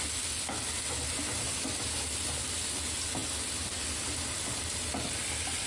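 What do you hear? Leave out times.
Onions with freshly added tomato purée sizzling in a non-stick frying pan while a stainless-steel slotted spoon stirs them, scraping and clicking against the pan.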